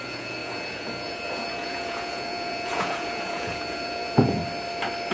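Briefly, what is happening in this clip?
Steady hum and constant whine of an aeration blower feeding air lines into the fish tanks, with the aerated water churning.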